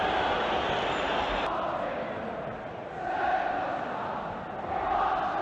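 Large football stadium crowd making a dense, continuous din of shouting and chanting. It drops suddenly about one and a half seconds in, then swells up again twice.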